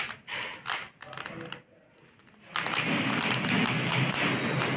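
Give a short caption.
Stickerless plastic 3×3 speed cube being turned fast by hand, its layers clacking in quick, irregular clicks.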